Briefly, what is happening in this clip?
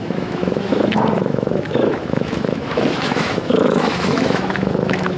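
A cat crunching dry kibble, with sharp crunches and clicks over a low, steady rumble from the cat's throat.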